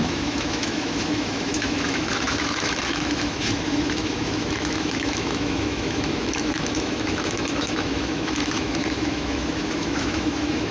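Chicken gizzards and hearts cooking in a pot, with scattered light crackles and pops over a steady low hum.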